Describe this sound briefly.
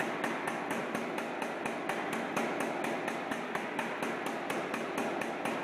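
Anyang 55 lb self-contained air power hammer running continuously, its flat dies striking a red-hot 1.5-inch square steel bar in a fast, steady run of blows as the bar is drawn out to a taper.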